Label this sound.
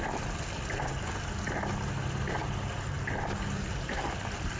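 footsteps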